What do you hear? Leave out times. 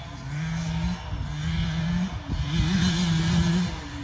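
A 2022 KTM 150 SX two-stroke dirt bike accelerating across the field in four rising pulls of engine pitch, each cut short before the next. It grows louder as it comes closer.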